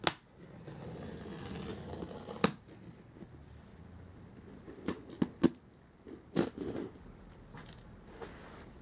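Cardboard shipping box being opened: a serrated knife cuts through the packing tape, then the tape and flaps are worked loose by hand. There is a rough tearing rustle early on and several sharp taps and knocks on the cardboard.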